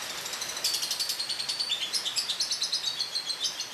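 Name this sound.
lovebird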